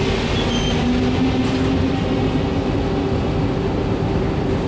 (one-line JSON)
{"title": "CHUV, Lausanne, Suisse - MetroM2 inside from CHUV to Flon", "date": "2017-08-08 20:43:00", "description": "MetroM2_inside_from_CHUV_to_Flon\nSCHOEPS MSTC 64 U, Sonosax préamp, Edirol R09\nby Jean-Philippe Zwahlen", "latitude": "46.53", "longitude": "6.64", "altitude": "579", "timezone": "Europe/Zurich"}